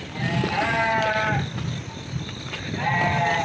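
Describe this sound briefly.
Livestock bleating.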